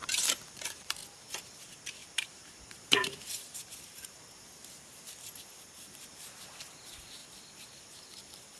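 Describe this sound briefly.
A steel bricklayer's trowel knocking on bricks and scraping cement mortar.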